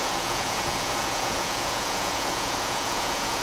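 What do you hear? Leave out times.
Chiron FZ 40 vertical machining centre running: a steady hiss with a faint constant hum that doesn't change.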